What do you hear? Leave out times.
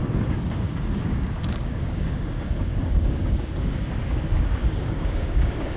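LMS Princess Coronation class steam locomotive hauling a train of coaches past at speed.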